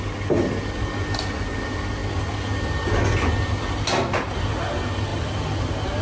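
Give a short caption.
Steady low machine hum with a few sharp metal knocks as a cylinder head and parts are handled in a parts-washing booth.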